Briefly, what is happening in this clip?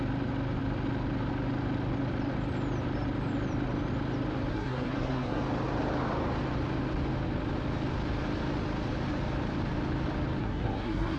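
A vehicle engine running steadily while moving slowly along the road.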